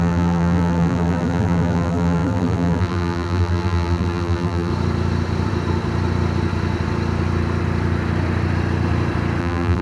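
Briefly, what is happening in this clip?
Car engine running with road noise, heard from inside the car as it drives slowly.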